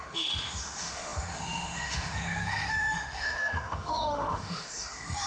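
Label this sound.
rooster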